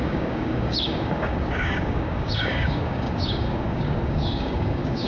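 Birds calling: short high chirps that fall in pitch, repeated every second or so, with two harsher, noisier calls about one and a half and two and a half seconds in, over a steady low background rumble.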